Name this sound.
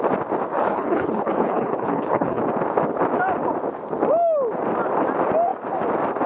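wind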